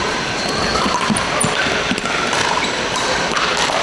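Pickleball rally: paddles hitting the hard plastic ball in a string of sharp pops, with brief shoe squeaks on the hardwood court over the steady background noise of other games in a large hall.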